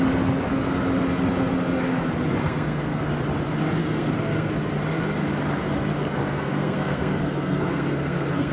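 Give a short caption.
Polaris 850 Patriot two-stroke twin snowmobile engine running at trail speed, its pitch rising and falling with the throttle.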